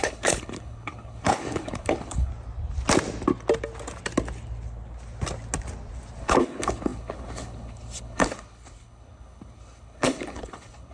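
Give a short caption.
Splitting axe chopping firewood rounds: about a dozen sharp cracks, some in quick clusters of two or three, as the wood splits easily.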